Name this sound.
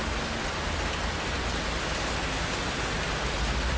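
rain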